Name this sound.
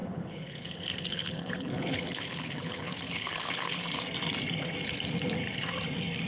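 running water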